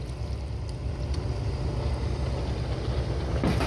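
Alcohol-free white wine poured from a cup over sliced mushrooms in a hot Instant Pot insert, trickling down through them to the bottom of the pot, over a steady low rumble. A light knock or two near the end.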